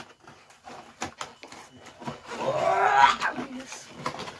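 Cardboard and plastic toy packaging being handled and tape peeled off the box: scattered small clicks and crinkles, with one longer, louder rising sound about two and a half seconds in.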